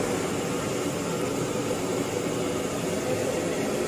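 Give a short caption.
Steady background noise: a continuous hiss and rumble, like a running fan or distant traffic, with no distinct events.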